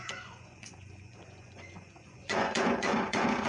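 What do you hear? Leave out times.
A spoon clanking against the cooking pot as dal is stirred.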